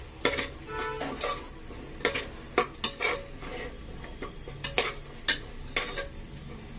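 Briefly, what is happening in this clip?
Spatula scraping and knocking against the inside of a pressure cooker while onion-tomato masala with ground spices is stirred and sautéed, the paste sizzling in the oil underneath.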